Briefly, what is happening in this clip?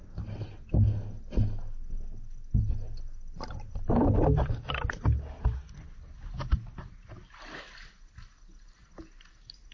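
Water sloshing around shoe-clad feet soaking underwater, heard muffled through a camera under the surface.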